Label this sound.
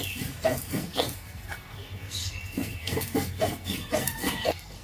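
chicken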